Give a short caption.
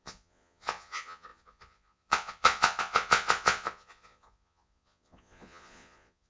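Chef's knife chopping red bell pepper on a plastic chopping board: scattered single cuts.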